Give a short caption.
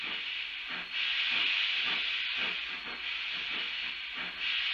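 Baldwin K36 2-8-2 narrow-gauge steam locomotive moving off slowly.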